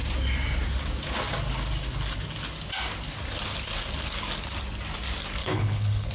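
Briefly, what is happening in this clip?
Hands working at the open top of a large fish tank: scattered sharp knocks and rustles.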